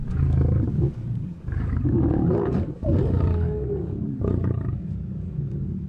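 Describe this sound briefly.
Lions growling and snarling over a zebra kill while they feed, a near-continuous low rumble that swells and drops irregularly.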